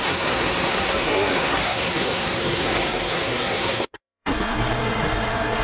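Fast mountain river rushing over boulders and rapids, a steady, even wash of white-water noise. It drops out for a moment about three and a half seconds in, then comes back.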